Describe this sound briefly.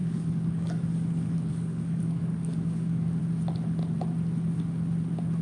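Bernese mountain dog gnawing on a large chew bone: scattered soft clicks and scrapes of teeth on the bone, over a steady low hum.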